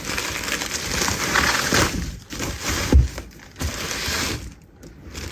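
Plastic packaging crinkling and rustling as a plastic-and-foam sleeve is pulled off a die-cutting machine, with a sharp crackle about two seconds in and a low thump about a second later.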